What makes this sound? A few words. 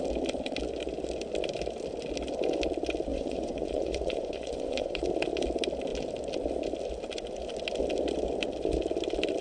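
motor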